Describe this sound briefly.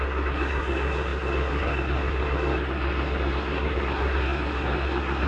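Pakistan Railways diesel-electric locomotive's engine running steadily with a deep hum.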